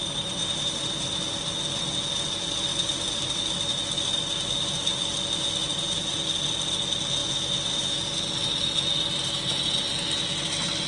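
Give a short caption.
The Milwaukee M18 wet/dry vacuum's electric motor running slowly on about 3 volts from a bench supply.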